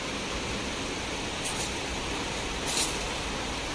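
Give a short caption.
Steady background hiss of shop room noise.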